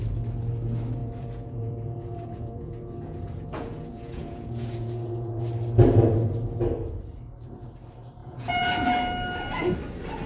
Sound effects > Other mechanisms, engines, machines
MACHElev-Samsung Galaxy Smartphone, CU Elevator, Doors Closing, Operating, Opening Nicholas Judy TDC
Elevator doors closing, operating and opening with beeps. Recorded at Short Pump Town Center.